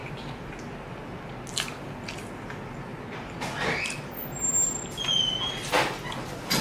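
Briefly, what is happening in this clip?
Close-miked chewing and mouth sounds of a person eating, with scattered sharp clicks over a steady low hum.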